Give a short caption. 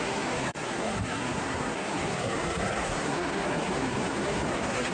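Rough sea in a harbour entrance channel, a steady rush of choppy waves breaking, with wind on the microphone.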